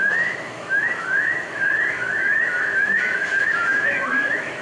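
A group of people whistling short, rising notes, several a second and overlapping, in imitation of a chorus of spring peepers.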